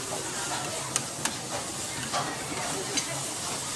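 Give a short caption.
Noodles and vegetables sizzling on a flat-top griddle while two metal spatulas stir and scrape them across the hot plate, with a few sharp clinks of metal on metal.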